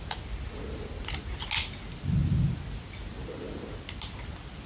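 A few faint, sharp metallic clicks as brass .357 Magnum cartridges are slid into the chambers of a Taurus 605 revolver's open five-shot cylinder, the clearest about one and a half seconds in. Otherwise near silence.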